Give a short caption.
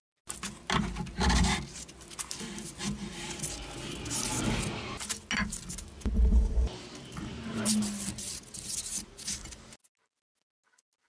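Metal parts rubbing and knocking as a cast-iron table bracket and collar are worked onto a steel drill press column.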